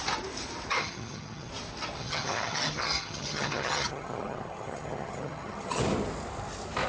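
Metal two-wheeled hand truck rattling and clacking as it is wheeled along, with several sharp knocks between a half and three and a half seconds in. A louder thud comes about five and a half seconds in.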